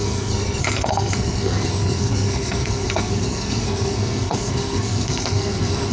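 Scattered light clicks and knocks over a steady low hum: a quick run of several clicks about a second in, then single sharp clicks a few times after.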